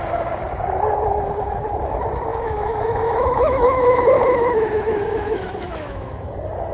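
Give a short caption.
Brushless electric RC catamaran running at speed in turns, its motor and propeller giving a high whine that rises and falls in pitch as the boat circles.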